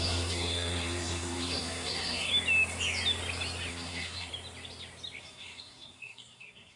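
Birds chirping and twittering over a low steady hum, the whole sound fading out to silence by the end.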